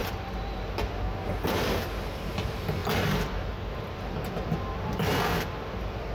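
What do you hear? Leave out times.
Cordless power tool with a 10 mm socket backing out bolts from a car door frame.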